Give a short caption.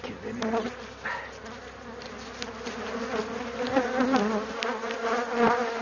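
Honeybees buzzing around an open hive: a steady hum.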